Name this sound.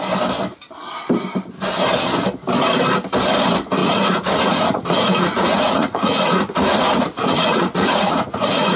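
hand plane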